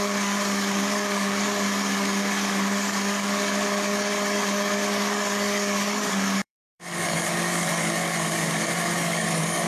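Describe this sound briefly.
Small electric spice blender's motor running steadily at a constant pitch, grinding chopped spice ingredients into a paste.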